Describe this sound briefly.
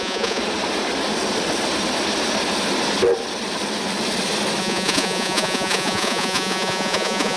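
NZR KA-class steam locomotive KA 945 and its passenger train passing close by at speed, a loud steady rush of engine and wheel noise.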